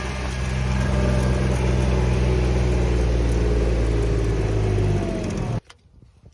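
Kubota utility vehicle's engine running steadily while driving. Its pitch eases down slightly near the end, and the sound cuts off abruptly about five and a half seconds in.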